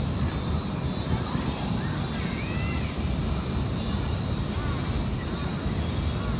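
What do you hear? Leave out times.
Cicadas droning in a steady chorus, with a few faint bird chirps and a low rumble underneath at times.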